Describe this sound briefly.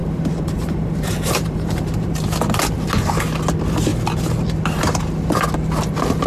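Cardboard shipping box being opened and handled by hand: scattered rustles, scrapes, sharp clicks and snaps.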